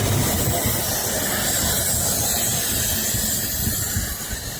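Steam hissing from a narrow-gauge steam train as its last coaches roll past and away, over a low rumble that slowly fades.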